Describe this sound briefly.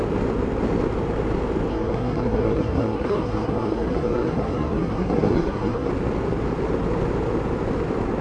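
BMW R 1250 GS Adventure boxer-twin motorcycle on the move.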